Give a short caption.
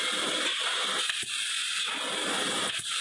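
Woodworking factory machinery running, a loud, steady, dense hissing noise.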